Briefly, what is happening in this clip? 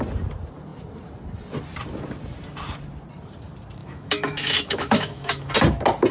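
Steel skid plate and its bolts clanking, scraping and rattling as the plate is handled and lifted into place under a Jeep.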